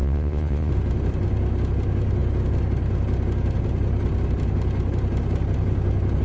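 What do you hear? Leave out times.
Semi truck's diesel engine idling steadily, heard from inside the cab as a low, even hum.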